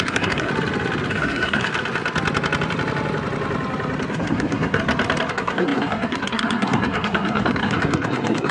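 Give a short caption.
Single-cylinder diesel engines of Kubota two-wheel walking tractors chugging with a fast, even knock as they pull loaded trailers.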